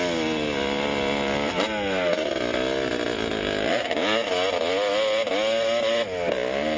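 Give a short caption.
Honda ATC250R three-wheeler's two-stroke single-cylinder engine being ridden hard, its pitch repeatedly climbing and dropping as the throttle is worked.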